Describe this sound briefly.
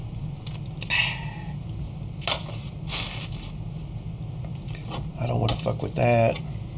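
Hard plastic graded-card slabs being handled and shuffled.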